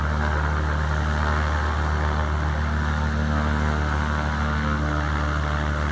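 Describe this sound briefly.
Piston engine of a light single-engine propeller airplane running steadily at low taxi power, with a constant low drone and its propeller hum.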